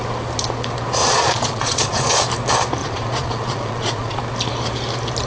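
Phở rice noodles slurped from chopsticks in three short bursts about one and a half seconds in, followed by faint chewing.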